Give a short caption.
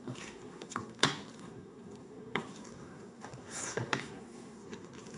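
Chopsticks and spoons clicking and scraping against bowls and a griddle pan of kimchi stew while serving and eating: scattered single clinks.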